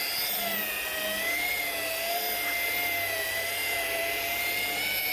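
Electric rotary car polisher running with its pad pressed on the paint, a steady motor whine that wavers slightly in pitch under the load.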